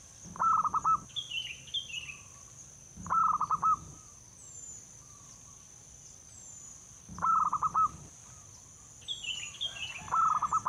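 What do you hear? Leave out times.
Zebra dove (perkutut) cooing.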